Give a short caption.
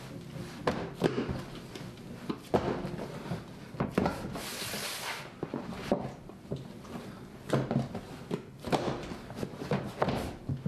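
Hand-working sourdough in clear plastic dough tubs: irregular knocks and clicks of the plastic tubs and lids on the bench, with a few longer swishes as the dough is stretched and folded.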